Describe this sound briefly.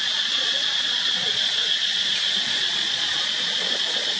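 Steady, high-pitched drone of insects, unbroken throughout.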